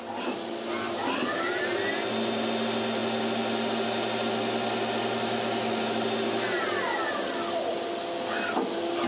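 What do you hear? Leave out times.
Miyano BNA42MSY twin-spindle CNC lathe machining a part: a steady spindle and cutting whine, with the pitch sweeping up and down several times as the spindles change speed.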